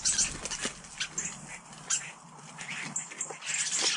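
Small garden birds chirping in quick, short, high-pitched calls, with a brief wavering whistle near the end.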